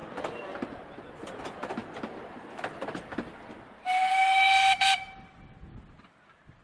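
Miniature-railway passenger carriages clicking and rattling over the rail joints as they roll past, then about halfway through the steam locomotive gives one whistle of about a second, the loudest sound here, which dips slightly in pitch as it dies away.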